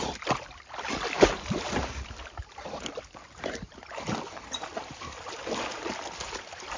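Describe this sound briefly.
A German Shepherd splashing as it swims and wades through shallow river water, with irregular splashes and sloshing.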